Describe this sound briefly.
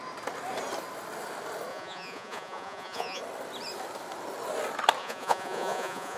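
Skateboard wheels rolling over a concrete skatepark bowl.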